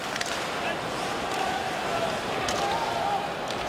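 Ice hockey arena crowd noise, a steady murmur with some voices, broken by a few sharp clacks of sticks and puck on the ice.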